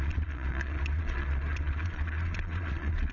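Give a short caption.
Steady, loud low rumble of wind buffeting and road vibration on a seat-post-mounted action camera's microphone as the bicycle rolls along.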